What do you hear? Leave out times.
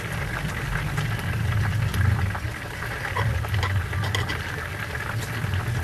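Butter melting and sizzling in a nonstick frying pan over a gas flame, a steady hiss with many small crackles and pops: the butter stage of a roux for gravy.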